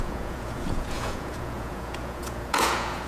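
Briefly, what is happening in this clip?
Drywall knife spreading all-purpose joint compound over screw heads on drywall and scraping it off, in soft scraping strokes.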